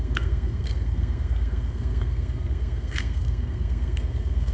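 Chewing lobster meat close to a phone microphone: wet mouth sounds with a few short, sharp smacks or clicks scattered through, over a steady low rumble.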